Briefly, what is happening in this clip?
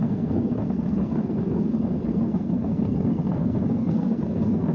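Jet airliner's engines at takeoff power, heard from inside the cabin: a loud, steady, deep engine and rushing-air noise as the plane leaves the runway and climbs.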